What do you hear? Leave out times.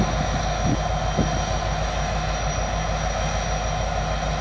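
EMD SD60M diesel locomotive's 16-cylinder 710 engine running steadily as it slowly shoves a train, a continuous low diesel rumble.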